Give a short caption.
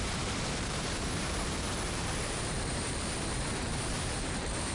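Freewing Yak 70 mm electric ducted fan jet in flight, heard from a camera on its tail fin.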